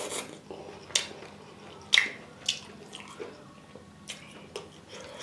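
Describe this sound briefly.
Close-miked wet eating sounds: a handful of rice and curry taken into the mouth and chewed.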